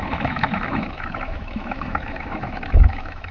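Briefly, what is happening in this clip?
Underwater sound from a submerged camera: muffled sloshing and crackling water, with a few low knocks.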